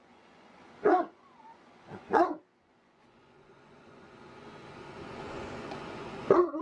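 Small Chihuahua-type dog barking at the moving red dot of an automatic laser pet toy: a single sharp bark about half a second in, another a second later, then a quick double bark near the end. A rushing noise swells between the barks.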